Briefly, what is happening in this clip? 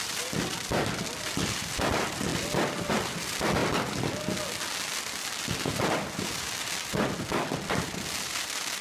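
Fireworks display: aerial shells bursting overhead in a rapid, irregular run of bangs over a dense crackle.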